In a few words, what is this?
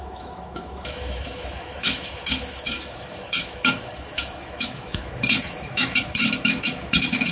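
popcorn popping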